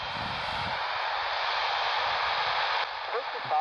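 Handheld airband receiver's speaker hissing with steady radio static. About three seconds in the hiss drops and the recorded VOLMET weather-broadcast voice begins through the speaker.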